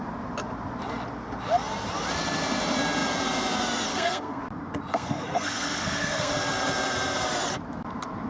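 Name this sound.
cordless drill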